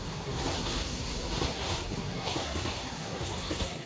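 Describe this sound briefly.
Long freight train of container flat wagons, many running empty, passing close by at speed. Its wheels clatter in a steady rhythm over the rail joints.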